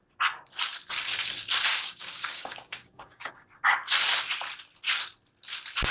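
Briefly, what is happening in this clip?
Kitchen food-preparation sounds.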